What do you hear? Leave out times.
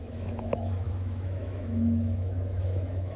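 Hydraulic elevator's pump motor running with a steady low hum as the car travels up.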